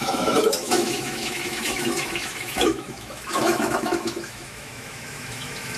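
A newly installed round-bowl toilet flushed with its trip lever: water rushes into the bowl, loudest for the first four seconds or so. It then settles into a quieter steady hiss as the tank refills.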